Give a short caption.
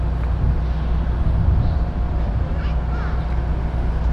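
Steady low engine hum.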